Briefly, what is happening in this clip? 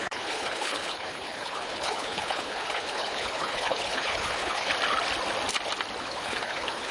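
Shallow stream water flowing over stones, a steady rush and trickle.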